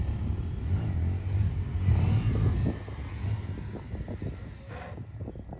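Honda Grom's small single-cylinder engine revving hard under throttle, then backing off about halfway through to a lower, uneven run.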